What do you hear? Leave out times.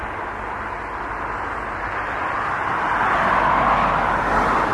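Jet aircraft engines running on an airport apron.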